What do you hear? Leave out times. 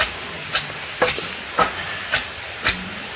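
Green mango pieces and garlic being pounded on a leaf.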